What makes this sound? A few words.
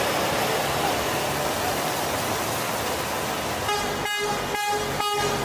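truck horn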